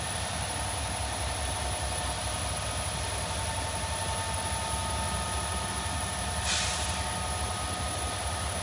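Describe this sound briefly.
A CSX freight train rolling by.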